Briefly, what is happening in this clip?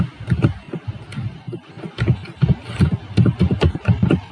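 Typing on a computer keyboard: a quick, uneven run of key taps.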